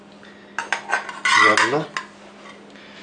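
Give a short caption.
A spatula knocking and scraping in a frying pan as an omelette is worked loose and lifted out.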